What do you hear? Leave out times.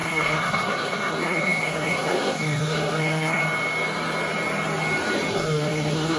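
Royal commercial upright vacuum cleaner running as it is pushed back and forth over carpet: a continuous motor hum with a steady high whine.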